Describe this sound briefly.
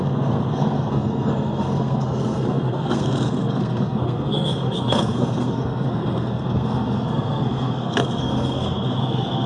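Steady engine drone and road noise of a moving taxi, heard from inside the cabin, with a few faint clicks and brief high tones along the way.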